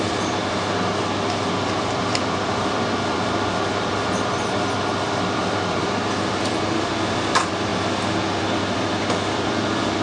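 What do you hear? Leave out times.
Metal lathe running under a thread-cutting pass, its gear train giving a steady multi-tone whine.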